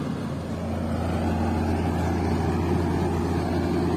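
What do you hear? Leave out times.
Heavy logging truck's diesel engine running steadily at an even speed.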